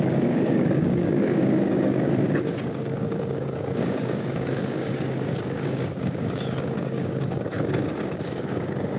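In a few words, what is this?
boat engine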